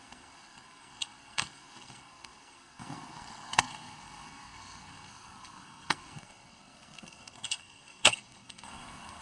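Stunt scooter wheels rolling on concrete, with sharp clacks of the scooter hitting the ground on landings. The loudest clack comes near the end, as a rider lands off a concrete funbox.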